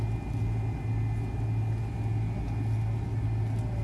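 Steady cabin noise of an MD-83 taxiing, its tail-mounted JT8D turbofans at idle: a strong low hum over a rushing noise, with faint thin high tones above.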